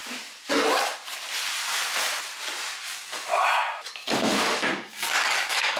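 Books and papers handled on a table: rustling and rubbing, with a few soft knocks of a book being picked up and set down.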